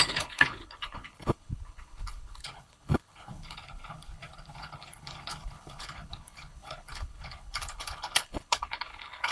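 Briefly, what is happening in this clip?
Rapid light metallic clicking and rattling from working a hydraulic floor jack by its handle.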